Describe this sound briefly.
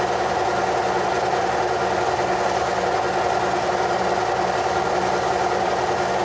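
Film projector running, a steady mechanical whirr with a faint regular pulse from the film transport.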